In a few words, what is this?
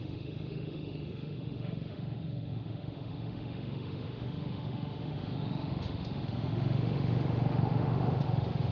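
vehicle engine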